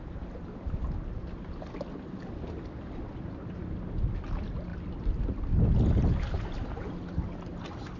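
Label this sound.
wind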